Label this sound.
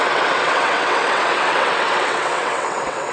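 gas torch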